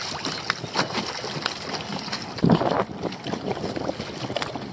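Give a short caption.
Wind buffeting an outdoor action camera's microphone over shallow water.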